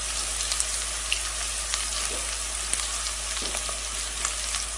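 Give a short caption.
Sliced red onions frying in oil in a pan over low heat: a steady, gentle sizzle with scattered small pops and crackles.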